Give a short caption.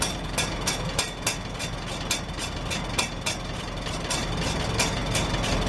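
Farmall Super H tractor's four-cylinder engine idling steadily through a vertical exhaust stack, the hinged flapper rain cap on top clattering rapidly as the exhaust pulses lift it.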